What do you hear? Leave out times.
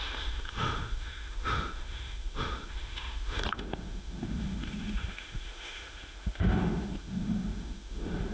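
Underwater noise picked up by a diving camera.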